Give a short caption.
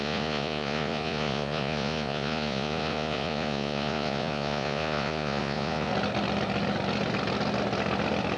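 Street machine engine idling steadily at close range, holding an even pitch.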